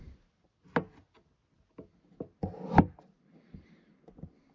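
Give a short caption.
Knife chopping baby red potatoes on a plastic cutting board.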